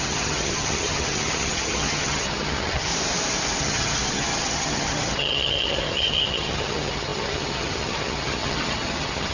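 Steady hiss of heavy rain falling on city rooftops and streets. A single sharp knock about two and a half seconds in, and a few brief high chirps around five and a half seconds in.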